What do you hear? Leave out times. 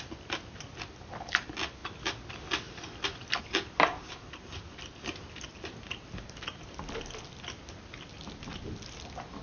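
Close-up eating sounds: chewing and crunching mouthfuls of curry rice and pickled vegetables.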